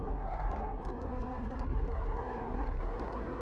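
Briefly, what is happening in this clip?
Audi RS4 engine heard from inside the car under hard driving.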